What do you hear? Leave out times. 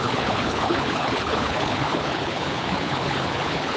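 Forest stream rushing steadily, a loud, even wash of flowing water.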